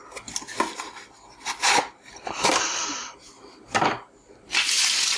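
Cardboard box of a Metasol magnetic contactor being handled and opened: a few short knocks and scrapes, then nearly a second of dense rustling near the end as the contactor comes out of the box.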